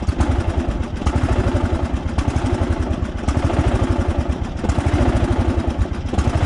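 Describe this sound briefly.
Craftsman riding lawn mower's engine running at low speed.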